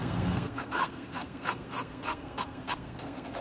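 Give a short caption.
Pencil scratching on paper in short sketching strokes, faint.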